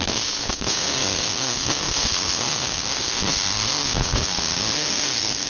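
Electric arc welding on a steel workbench frame: a steady crackling hiss with occasional sharper pops.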